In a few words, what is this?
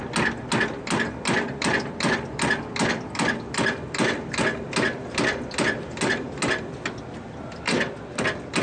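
motorcycle drivetrain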